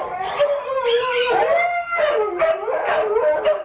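Husky howling in a run of long, wavering, loud calls, the howling of dogs that think their owner has gone out.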